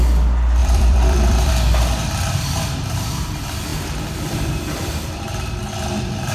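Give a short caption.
Overhead chain hoist lifting an aluminum boat hull.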